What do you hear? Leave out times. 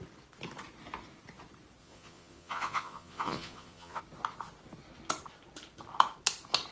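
Soft silicone lens hood being handled and pressed onto a telephoto lens.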